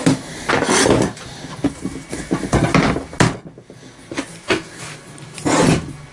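Laminate flooring planks knocked and slid across a plywood workbench: a string of scraping rubs and sharp wooden knocks, the loudest about three seconds in and near the end.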